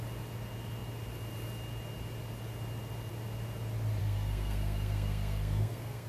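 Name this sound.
hum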